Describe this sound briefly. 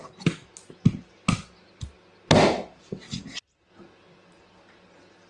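A knife chopping raw chicken on a wooden board.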